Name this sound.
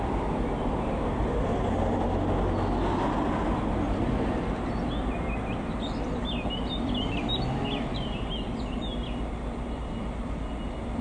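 diesel locomotive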